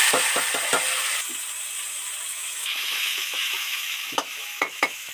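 Sliced onion and tomato dropped into hot oil in a metal kadai: a loud burst of sizzling that starts suddenly and slowly dies down. A metal spatula clinks and scrapes against the pan as the vegetables are stirred.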